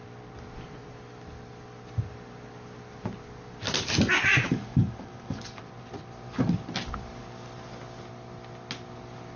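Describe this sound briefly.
Two Munchkin cats fighting on a wooden floor: scattered thumps and knocks of paws and bodies.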